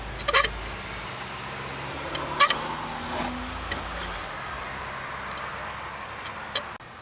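A steel C-clamp being screwed in against a disc-brake caliper piston to push it back into its bore, making room for new pads. Three sharp metallic clicks come about half a second in, about two and a half seconds in and near the end, over a steady background rumble.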